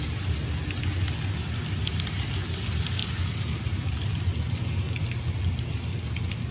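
N scale model freight cars rolling slowly along the track: a steady low rumble with scattered faint clicks.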